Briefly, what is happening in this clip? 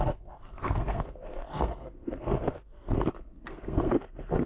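Frozen matcha ice being bitten and chewed close to the microphone.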